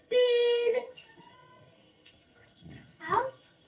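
A young boy's voice: one drawn-out syllable held on a steady pitch for under a second, then a pause, then a short rising syllable near the end.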